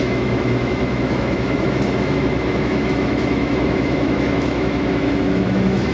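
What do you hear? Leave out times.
Inside a KiHa 47 diesel railcar under way.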